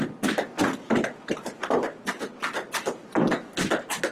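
Quick footsteps on a hard floor: a rapid, uneven run of sharp steps, about four or five a second, as a man walks briskly across a stage.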